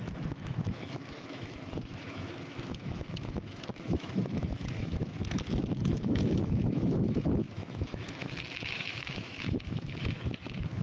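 Giant mountain bike being ridden over a dirt track: tyre noise with scattered knocks and rattles from the bike, and wind buffeting the microphone. It grows louder about halfway through.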